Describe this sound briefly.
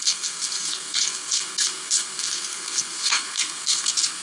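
A deck of tarot cards being handled for a draw.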